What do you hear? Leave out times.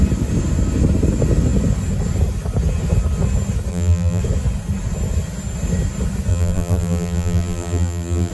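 Jet airliner noise.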